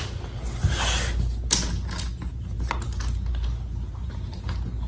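Scattered light clicks and rustles of toy trains being handled on wooden track, the sharpest click right at the start and others about one and nearly two seconds in, over a steady low hum.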